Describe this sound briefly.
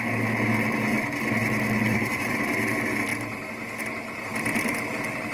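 Small metal lathe running while a twist drill bores into a spinning brass bar.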